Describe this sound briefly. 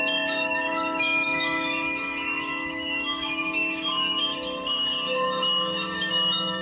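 Koshi chime, a hand-held bamboo tube chime, swirled by hand: a continuous shimmer of small tuned strikes whose notes ring on and overlap.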